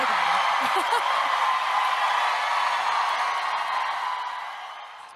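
A large hall audience screaming and cheering, the crowd noise fading away slowly over about five seconds, with a woman laughing over it about a second in.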